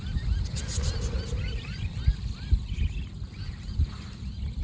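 A flock of wild budgerigars chirping in flight, with many short rising-and-falling chirps overlapping continuously. A steady low rumble runs underneath and grows louder near the end.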